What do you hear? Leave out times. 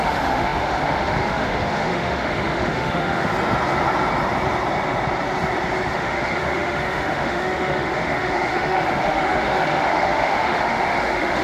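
Freight train hauled by a Class 66 diesel locomotive, its long rake of wagons rolling steadily past as a continuous rumble of wheels on rail.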